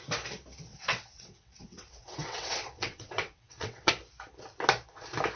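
Rummaging and handling packaging and bags: irregular rustles, crinkles and light knocks, with a sharper knock near the end.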